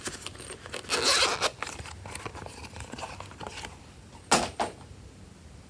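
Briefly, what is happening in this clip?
Silicone pop-it fidget toys being flexed and pressed by hand: scattered popping clicks and rubbing.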